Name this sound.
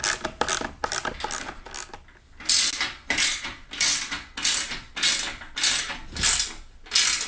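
ratchet wrench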